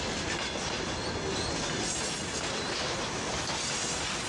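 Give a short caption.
Loaded freight train of tank wagons rolling past close by: wheels clattering over the rail joints, with rattling and squealing from the cars.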